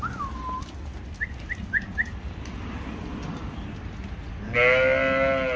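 A sheep bleats once, loud and about a second long, near the end. Before it come a short falling chirp and then four quick high chirps, faint, like a small bird.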